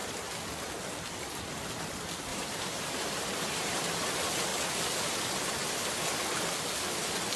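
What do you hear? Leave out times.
Steady rain on a window pane, swelling and easing a little.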